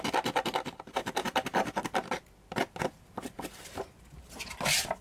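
Small emery-board nail file rubbed in rapid back-and-forth strokes along the edge of paper on a CD, smoothing it. The strokes thin out after about two and a half seconds, and a single louder brushing sound comes near the end.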